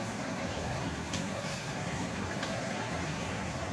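Steady low machine hum with an even hiss, the continuous drone of background machinery such as ventilation, with a couple of faint ticks.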